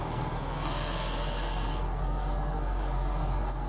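Breath drawn through a firefighter's self-contained breathing apparatus face mask: the regulator gives a hiss of air lasting about a second, starting near the start, over a steady low rumble.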